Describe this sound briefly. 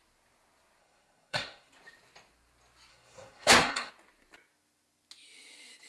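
A door being unlocked and opened, its handle, lock and security chain clattering in several separate knocks.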